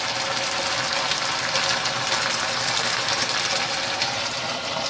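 Leftover tomato-sauce stew in a nonstick pan, bubbling and sizzling steadily over a low gas flame with a dense fine crackle. This is the sound that shows the dish is heated through.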